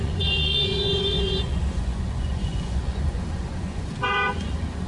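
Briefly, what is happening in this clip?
Vehicle horns honking in dense traffic, heard from inside a car.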